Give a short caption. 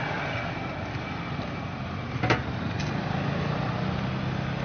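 Road traffic passing.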